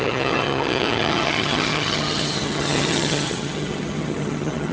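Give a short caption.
Boeing 757-200's Rolls-Royce RB211-535E4 turbofans passing low overhead: a loud, steady jet roar with a whine that slides down in pitch as the aircraft nears.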